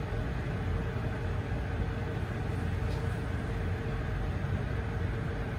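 Steady low rumble and hiss of a gas stove burner flame under a lidded pot of fish paksiw simmering, at an even level throughout.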